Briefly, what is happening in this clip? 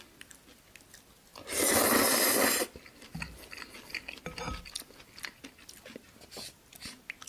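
Close-miked eating of chewy jjolmyeon noodles: several loud slurps of noodles.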